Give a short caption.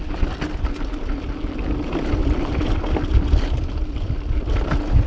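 Mountain bike rolling downhill over a loose gravel track: tyres crunching over stones and the bike rattling with constant small jolts, over a steady low hum.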